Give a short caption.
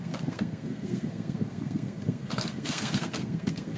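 Steady low background whir.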